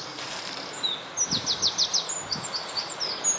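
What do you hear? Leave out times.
A songbird singing in the hedgerow: a varied run of short, high notes with quick trills, continuing throughout.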